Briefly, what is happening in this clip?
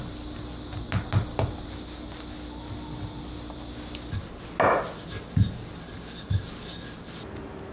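Kitchen food-preparation sounds: a scattering of light taps and knocks of utensils and food on a work surface.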